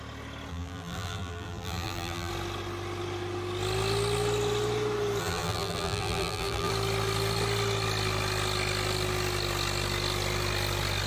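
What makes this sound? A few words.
tractor engine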